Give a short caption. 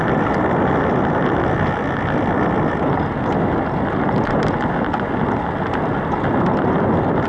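Steady wind rush on the microphone and rolling rumble from a scooter riding along asphalt.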